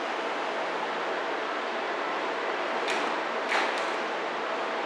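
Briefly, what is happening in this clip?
Doors of a Seibu 3000 series commuter train closing at the platform.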